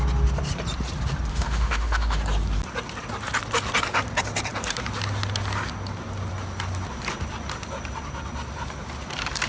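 A bully-breed puppy panting hard, in quick, uneven breaths, over a low rumble during the first three seconds.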